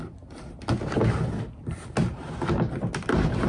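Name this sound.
kayak steering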